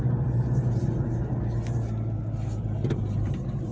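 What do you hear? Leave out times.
Nissan Navara Calibre-X pickup driving, heard from inside the cabin: a steady engine hum with road noise.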